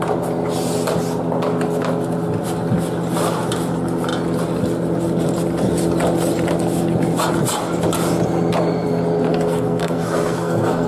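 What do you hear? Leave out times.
An American Bully eating at its food bowl: wet licking and chewing, with irregular clicks and knocks of tongue, teeth and muzzle against the bowl.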